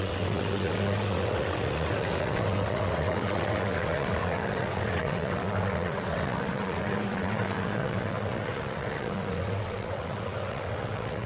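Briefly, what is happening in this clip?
Inboard diesel engines of river cruisers running slowly at low revs.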